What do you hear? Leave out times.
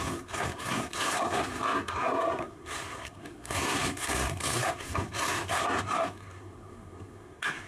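Serrated bread knife sawing through a crisp-crusted baguette on a wooden cutting board: two bouts of quick back-and-forth rasping strokes, the crust crackling under the blade.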